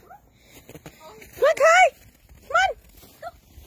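Corgi barking: three loud, short, high yips in the middle, two close together and then a third, with a fainter one near the end.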